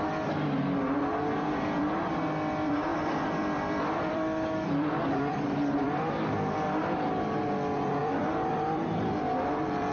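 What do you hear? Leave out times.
Drift cars' engines revved hard over and over, their pitch rising and falling again and again, several engines overlapping.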